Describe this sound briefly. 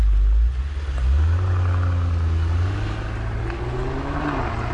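2023 Range Rover P530's 4.4-litre twin-turbo V8 through a QuickSilver Sound Architect sports exhaust.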